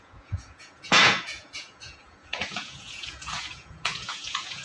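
Hands squishing and kneading oily, masala-marinated beef chops in a plastic bowl: irregular wet squelching strokes from about halfway in. Before that, one loud sharp knock about a second in.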